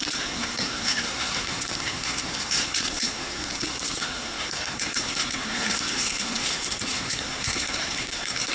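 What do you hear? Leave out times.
Irregular small clicks and taps of a screwdriver, screws and plastic parts as a fan is screwed back onto a 3D printer's print head.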